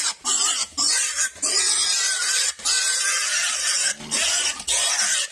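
Domestic pig screaming loudly in long, harsh squeals with only brief breaks, the distress cries of a pig being seized by hand to be loaded.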